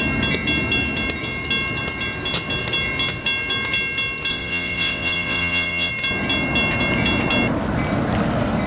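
Railroad crossing bell clanging in rapid regular strokes, nearly three a second, until it cuts off abruptly near the end. Underneath is the rumble of a passing train, which grows louder shortly before the bell stops.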